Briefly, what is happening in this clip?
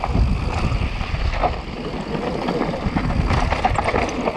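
Mountain bike descending a rough, dusty dirt trail at speed, heard from a camera mounted on the bike: wind buffeting the microphone over a constant rattle and clatter of the bike and its tyres on loose dirt and stones.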